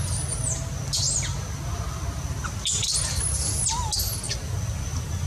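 A young macaque screaming: shrill, high-pitched squealing cries, one near the start, another just after half a second in, and a close run of them from about two and a half seconds in.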